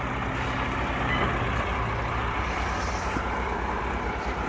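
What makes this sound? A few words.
garbage truck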